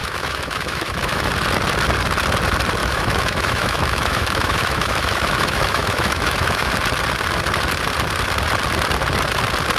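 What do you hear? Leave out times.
Small single-inlet centrifugal blower fan running, a steady whir and rush of air.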